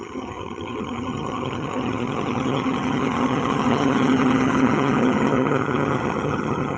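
Belarus tractor's diesel engine running steadily as it hauls a heavily loaded trolley past, growing louder to a peak about four and a half seconds in, then fading.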